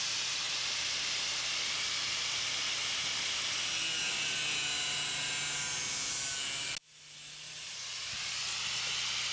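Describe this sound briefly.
A high-speed power tool runs on metal in a few stretches joined by abrupt cuts, its whine wavering in pitch under load.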